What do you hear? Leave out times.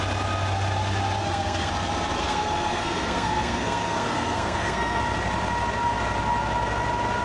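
A Class 67 diesel-electric locomotive with a GM two-stroke V12 is hauling Mk3 coaches away from the platform. A steady low engine drone sits under a whine that rises slowly as the train gathers speed, with the coaches rolling past close by.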